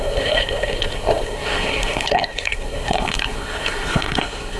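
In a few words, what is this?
water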